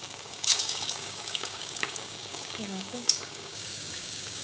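Moong dal vadas deep-frying in hot oil: a steady sizzle with scattered crackles and pops.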